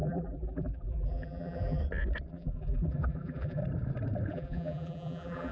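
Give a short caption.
Boat hull being scrubbed underwater by hand with a cleaning pad: an irregular, continuous scraping rasp as the growth is worked off the bottom, with the gurgle of scuba exhaust bubbles now and then.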